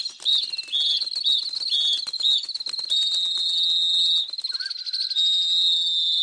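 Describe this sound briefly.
Insect chirping, cricket-like, repeating in a steady, even rhythm.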